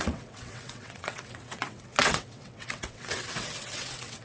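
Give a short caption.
Corrugated cardboard box being handled.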